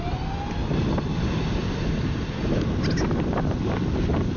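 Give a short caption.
Wind buffeting the microphone while riding along a street, with road noise from passing cars.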